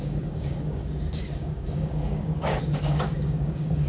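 Pencil lead scratching faintly on paper along a set square as a line is drawn, a few short strokes about one and a half and three seconds in, over a steady low hum.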